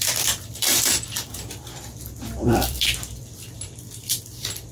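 Velcro strap being pulled open and fastened around a coiled coaxial patch lead: a few short rasping rips, the loudest about a second in, with cable-handling rustles between.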